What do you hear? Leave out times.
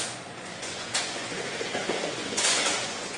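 Lego combat robots fighting: a steady mechanical whir from the spinning bar weapon and drive motors, broken by several sharp plastic clacks and clatters as the spinner strikes the ring-shaped Lego robot.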